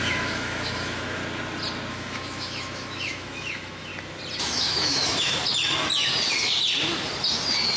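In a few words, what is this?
bird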